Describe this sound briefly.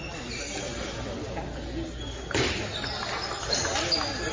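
Table tennis rallies: the ball clicking off paddles and the table.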